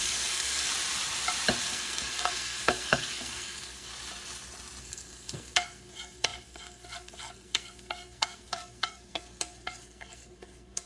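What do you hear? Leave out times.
Stir-fried chicken gizzards still sizzling in the hot frying pan.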